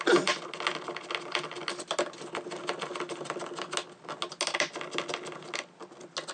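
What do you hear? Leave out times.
Hand screwdriver turning screws into a metal cabinet-door hinge: a run of irregular small clicks and scrapes of metal on metal.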